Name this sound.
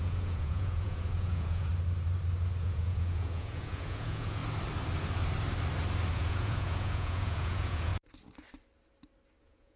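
car engine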